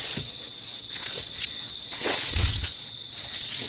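Crickets and other night insects chirring steadily in a high, even chorus. Faint footsteps and rustling through undergrowth, with a low thud about two seconds in.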